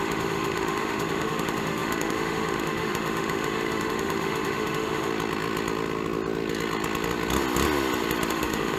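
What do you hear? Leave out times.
Stihl 660 two-stroke chainsaw on a Norwood PortaMill chainsaw mill, running.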